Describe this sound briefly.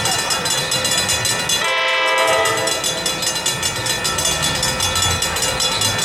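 Grade-crossing bell ringing rapidly and steadily as a train approaches.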